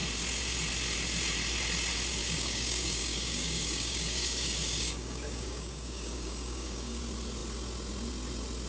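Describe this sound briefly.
Dental suction tip hissing steadily over a constant low hum of operatory equipment, as sodium hypochlorite irrigant in the root canal is activated by laser.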